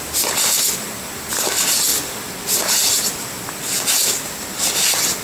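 Magic: The Gathering cards sliding against each other as they are flicked one by one from the front of a held stack to the back: a soft papery swish about once a second, six times.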